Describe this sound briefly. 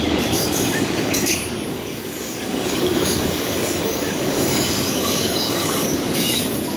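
Freight trains passing at close range: a Norfolk Southern coal train of open hopper cars and a CSX double-stack intermodal train. Steel wheels rumble and clack over the rail joints throughout.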